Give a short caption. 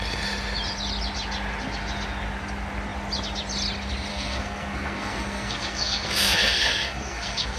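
Small birds chirping in short repeated bursts, over a faint steady hum and low rumble.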